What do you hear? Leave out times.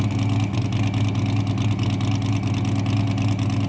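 Chevy II drag car's engine held at a steady pitch during a long burnout, its rear tyres spinning and smoking.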